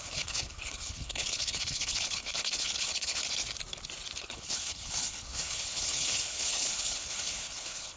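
Thin plastic bag crinkling and rustling as it is handled, in quick crackling bursts that are loudest between about one and three and a half seconds in, with a second burst a little past halfway.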